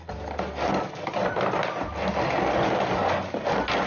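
Cardboard box and plastic packaging rustling and scraping as toys are slid out of the box, with irregular rubbing and small knocks.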